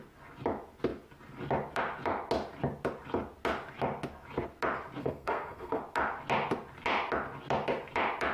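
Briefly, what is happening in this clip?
Steel burnisher drawn in quick outward strokes along the edge of a steel card scraper, each stroke a sharp click and a short scrape.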